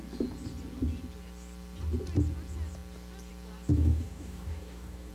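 Several dull bumps and knocks of books and papers being handled and set down on a lectern, picked up close by the lectern microphone, the strongest about two and a half and four seconds in, over a steady electrical mains hum.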